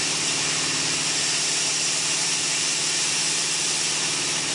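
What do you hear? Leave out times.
Large sawmill band saw running steadily, with a loud constant hum and a strong high hiss.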